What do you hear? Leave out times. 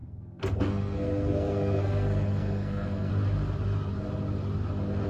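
Hotpoint Ultima Extra WMA64 washing machine in a wash cycle.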